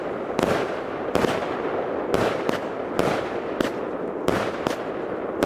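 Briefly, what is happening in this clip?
A firework cake (battery) firing a rapid run of shots that burst into stars overhead.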